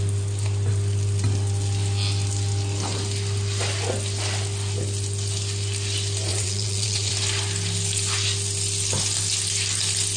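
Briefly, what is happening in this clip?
Butter melting and sizzling in a nonstick frying pan, pushed around with a silicone spatula.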